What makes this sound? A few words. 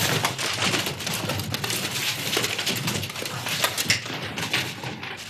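scuffle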